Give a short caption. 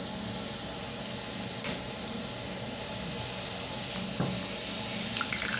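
A Bikkura Tamago bath ball fizzing steadily as it dissolves under water, held in a hand in a basin, with a couple of faint ticks from the water.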